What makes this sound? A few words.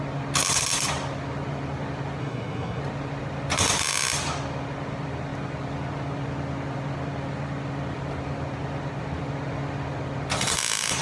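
welder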